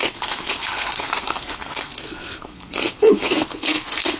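Small foil snack wrappers crinkling and crackling as they are unwrapped by hand, in scattered short bursts of crackle. A brief falling pitched sound comes about three seconds in.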